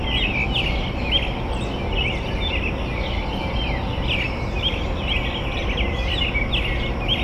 Soundscapes > Urban
AMBSubn-Summer Early Morning in a Neighborhood Subdivision, distant interstate traffic, birdsong, garbage truck, 5AM QCF SPring Hill Tennessee Sony M10
Early Summer Morning in a Neighborhood Subdivision, 5AM, distant interstate traffic, birdsong
field-recording, residential, suburbia, subdivision, neighborhood, summer, morning, birdsong